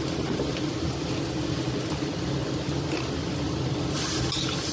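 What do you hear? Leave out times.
Spatula stirring simmering broth in a pan, the liquid sloshing, with a few light clinks of the utensil against the pan over a steady low hum.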